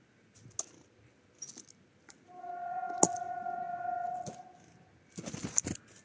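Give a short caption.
Eurasian jay pecking and moving on a wooden feeder tray.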